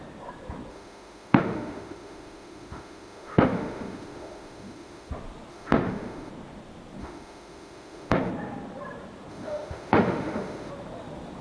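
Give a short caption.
Fireworks display.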